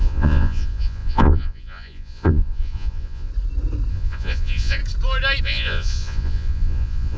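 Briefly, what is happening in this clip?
A dive boat's engine running under way, with wind and water rushing past the hull.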